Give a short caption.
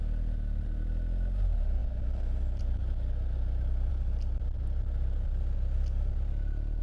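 BMW R1250 GS Adventure's boxer-twin engine on the move under a heavy, steady wind rumble on the microphone.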